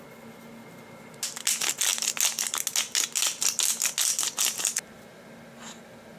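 Salt and pepper being shaken or ground from a hand-held container onto a fried egg: a quick run of sharp rattling strokes, about five a second, for some three and a half seconds starting about a second in. A light knock at the very start.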